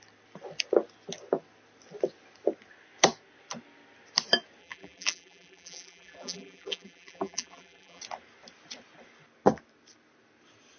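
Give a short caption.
Silicone spatula stirring and folding a thick cream-cheese batter in a glass bowl: soft squelching strokes with many sharp clicks and clinks where the spatula knocks and scrapes the glass.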